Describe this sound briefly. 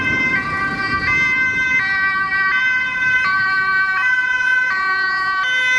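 Dutch emergency vehicles' two-tone sirens.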